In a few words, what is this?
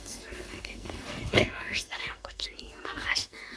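whispering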